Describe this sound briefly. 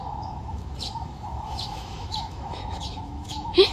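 Garden birds chirping.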